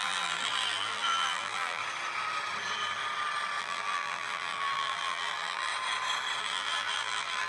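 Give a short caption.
Model freight train rolling past.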